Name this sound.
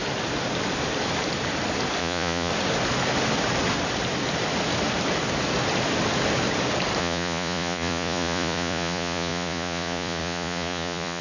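flowing water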